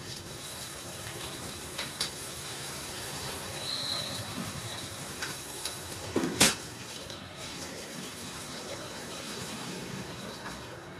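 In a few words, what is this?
pouring water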